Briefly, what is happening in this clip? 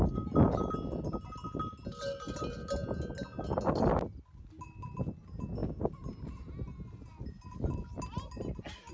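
Cattle moving about with bells clinking and jangling, over a heavy low rumble.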